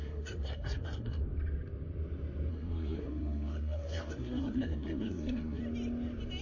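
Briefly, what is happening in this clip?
Car engine heard from inside the cabin during hard track driving, its pitch climbing and falling back several times as the driver works through the gears and corners, over a steady low road rumble.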